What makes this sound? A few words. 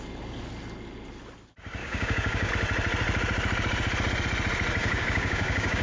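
motorcycle engine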